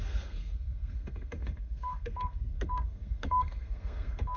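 Short single-pitch beeps from a Pioneer double-DIN head unit, about six in the last three seconds, each confirming a press of the Renault Master's steering-wheel remote as the volume is stepped. Faint clicks of the control buttons come between them.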